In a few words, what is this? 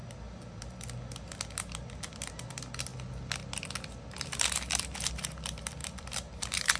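plastic bag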